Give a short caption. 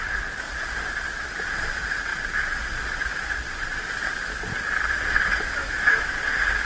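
Skis or board sliding down packed, groomed snow: a steady scraping hiss from the edges on the snow that swells and fades as the rider turns and slows, with wind rumble on the microphone.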